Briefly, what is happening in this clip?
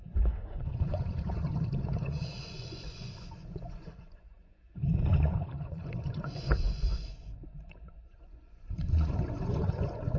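Scuba diver breathing through a regulator underwater.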